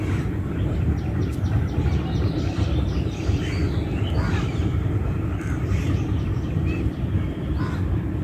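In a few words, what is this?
crow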